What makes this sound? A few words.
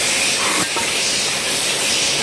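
sorting machine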